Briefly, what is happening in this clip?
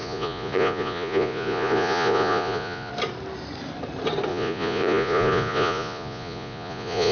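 A knife scoring warm, set Mysore pak in an aluminium tin: irregular clicks and short scrapes as the blade meets the tin's metal base and rim.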